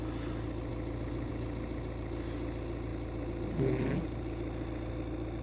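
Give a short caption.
A steady low mechanical hum holding one pitch, like an engine or motor running.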